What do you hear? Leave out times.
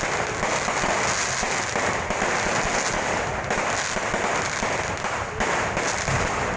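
Aerial fireworks going off in a continuous barrage, many sharp bangs and crackles close together.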